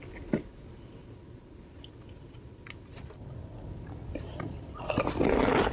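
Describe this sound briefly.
Close-miked eating of pani puri: the crisp fried puri shell crunches and crackles under biting and chewing, mixed with wet mouth sounds.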